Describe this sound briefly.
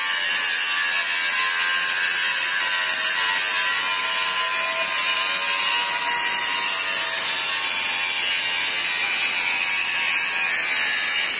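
Electric angle grinder running and grinding steel: a loud, steady high whine.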